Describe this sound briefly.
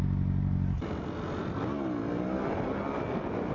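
Sport motorcycle engine settling from higher revs to a steady idle.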